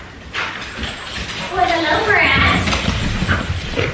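A dog's paws scrambling and clicking on a hardwood floor as it runs in, with a short pitched vocal sound about two seconds in.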